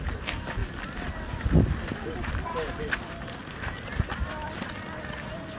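Voices of passersby chatting on a crowded walkway, with footsteps and a couple of low thuds, one about two seconds in and one after four seconds.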